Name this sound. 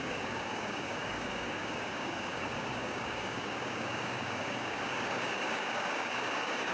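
river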